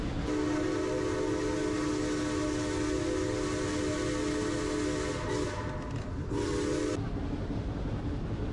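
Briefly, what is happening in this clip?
Steam locomotive and train running with a loud, steady noise. Its steam whistle sounds a chord of several notes.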